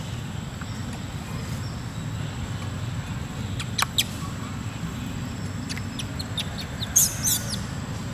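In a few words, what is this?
animal calls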